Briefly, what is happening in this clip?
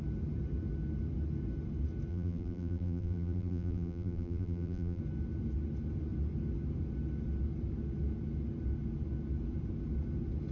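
Boeing 737-800's CFM56-7B jet engines running as the airliner rolls on the runway for departure, heard inside the cabin: a steady, loud, deep rumble with a faint steady whine above it.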